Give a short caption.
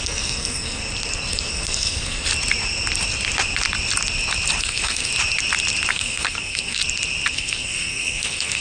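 Insects droning with a steady, high, multi-toned whine that slowly grows louder, over scattered sharp clicks and crackles.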